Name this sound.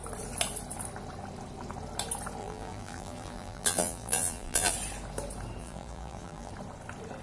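ladle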